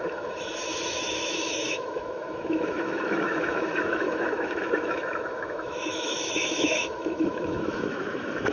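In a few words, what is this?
scuba regulator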